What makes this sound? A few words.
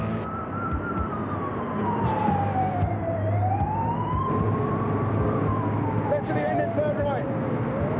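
siren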